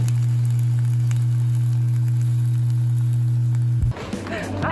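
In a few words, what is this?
appliance hum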